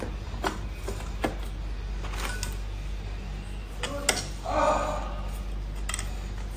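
Scattered light clicks and taps of a steel screwdriver against a porcelain LV transformer bushing and its copper stud as the blade is worked into the gap around the stud, with a short scrape about two-thirds of the way in. A steady low hum runs underneath.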